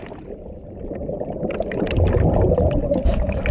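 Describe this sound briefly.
Scuba diving sounds heard underwater.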